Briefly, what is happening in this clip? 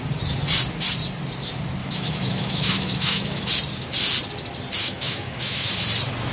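Gravity-feed spray gun spraying nitrocellulose paint onto a panel.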